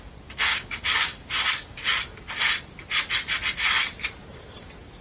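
P400 emery cloth rubbed back and forth on the edge of a new Kohler K341 piston, faint rasping strokes about two a second that stop about four seconds in: hand-deburring a machining burr off the piston.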